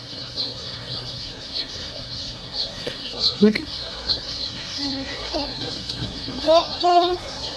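A brooder full of baby chicks peeping without pause, many short high cheeps overlapping one another.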